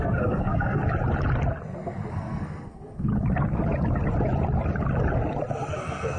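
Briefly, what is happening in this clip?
Scuba diver breathing through a regulator.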